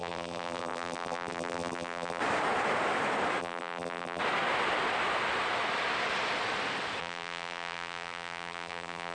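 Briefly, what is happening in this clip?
Small waves breaking on the shore.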